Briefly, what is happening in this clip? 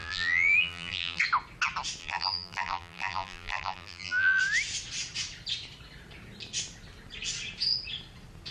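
Indian ringneck parakeet calling close up: bouts of rapid clicking chatter, short whistles that rise in pitch, and harsh scratchy squawks, with a few brief pauses between bouts.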